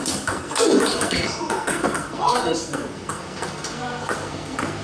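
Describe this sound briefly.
Table tennis ball making sharp, irregular clicks as it bounces on the table and is struck by the paddles.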